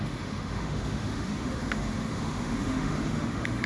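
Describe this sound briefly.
Steady low background rumble.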